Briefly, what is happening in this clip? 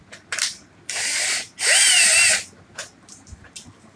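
Cordless drill driving in a screw that holds the cover of a fluorescent batten fitting, in two short runs.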